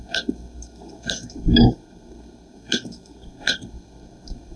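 Computer mouse button clicking: four short, sharp clicks a second or so apart, as the fill tool is applied to shape after shape.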